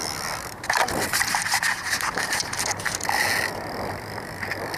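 A sharp knock about a second in, then a quick run of clattering knocks and rattles: gear and the boat-mounted camera being handled and shifted against the boat.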